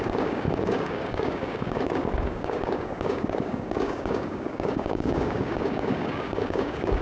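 Aerial fireworks shells bursting in a rapid, uneven series of sharp bangs, a few a second, over a steady background wash.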